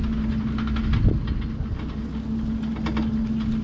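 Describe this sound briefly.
1996 Poma double chairlift running.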